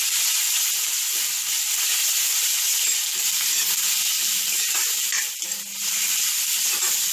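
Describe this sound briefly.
Onions, bay leaves and ginger-garlic paste sizzling in hot oil in a wok while a steel ladle stirs them, scraping and clicking against the pan a few times.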